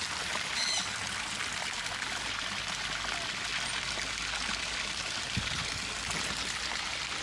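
Water trickling and running steadily, like a small pond water feature, with a brief high chirp about half a second in.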